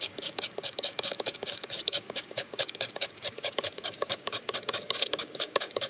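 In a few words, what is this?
knife scraping bark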